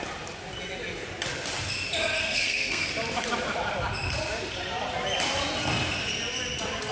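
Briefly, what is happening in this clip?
Badminton play in a large indoor hall: sharp, irregular knocks of rackets striking shuttlecocks, mixed with thuds of players' footwork on the court.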